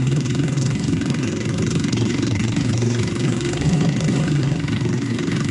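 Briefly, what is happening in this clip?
Small fishing-boat engine starting.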